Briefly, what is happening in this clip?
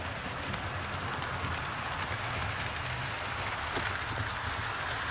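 HO scale model train running along the track, its wheels rolling on the rails with a steady rushing hiss and faint clicks.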